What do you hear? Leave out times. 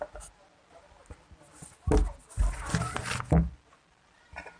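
Handling noise from a plastic lid and the piece fitted into it being worked and tightened by hand: scattered small clicks and taps.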